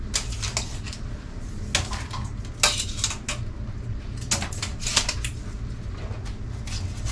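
Steel tape measure being handled, its blade rattling and scraping in short clusters of clicks every second or two, over a low steady hum.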